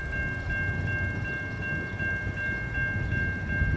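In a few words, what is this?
crossing bell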